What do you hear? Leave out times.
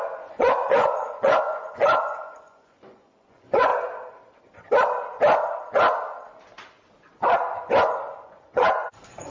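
Search dog barking repeatedly in short bursts of one to five sharp barks, about fifteen in all: the bark alert that a cadaver dog gives when it indicates a scent.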